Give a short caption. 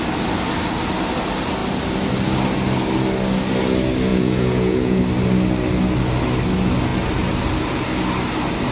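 Pressure washer running: its motor-driven pump hums steadily under the hiss of the high-pressure water jet spraying down a motor scooter.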